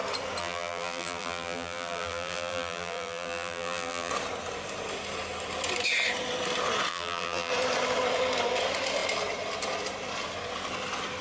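Toy model train's small electric motor whirring steadily as it runs on plastic track, with light clicking from the wheels and gears; a brief louder swell about six seconds in as the train passes close by.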